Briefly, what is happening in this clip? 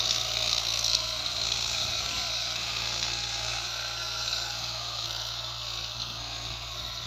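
Fiat 480 tractor's three-cylinder diesel engine running steadily under load while it pulls a nine-tine cultivator through ploughed soil.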